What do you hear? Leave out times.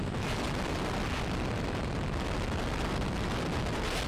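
Wind buffeting the microphone over road and engine noise from a moving motorcycle in traffic.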